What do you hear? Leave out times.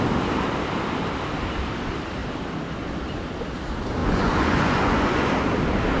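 Small ocean waves washing onto a beach.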